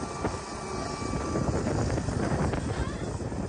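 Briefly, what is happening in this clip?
Wind buffeting the microphone in gusts: a rumbling rush that rises and falls.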